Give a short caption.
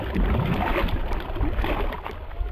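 A hooked fish thrashing and splashing at the water's surface as it is brought to a landing net, in irregular bursts of splashing that come and go.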